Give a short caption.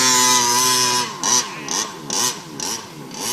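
Radio-controlled car's small two-stroke engine revving.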